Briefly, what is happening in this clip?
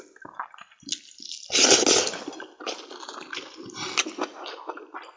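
People chewing and crunching mouthfuls of pork, mustard greens and rice, in a run of irregular small clicks and crunches.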